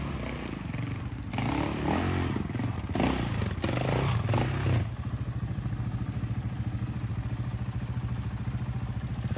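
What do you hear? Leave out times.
Dirt bike engine running at a low, steady idle, with repeated short bursts of revving that rise and fall in pitch as the bike is worked over rocks and ledges. Clattering and scraping of the bike on the rocks comes through between the revs.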